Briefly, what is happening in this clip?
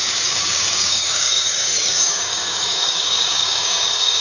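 Brazing torch flame hissing steadily with a faint high whistle as it heats copper refrigerant line joints to unbraze them.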